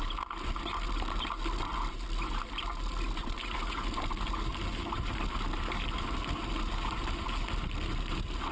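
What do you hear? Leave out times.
Bicycle being ridden along a path, with wind buffeting the microphone in a steady low rumble over tyre noise and frequent small clicks and rattles from the bike.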